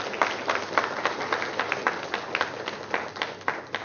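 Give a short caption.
Audience applauding.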